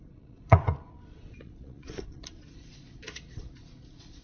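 One sharp knock about a second in, then a few light clicks and taps, as a KitchenAid tilt-head stand mixer and its steel bowl are handled and the mixer head is lowered over the bowl. The mixer's motor is not yet running.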